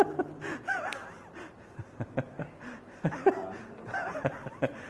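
People laughing and chuckling in short, broken bursts, with a few voiced exclamations.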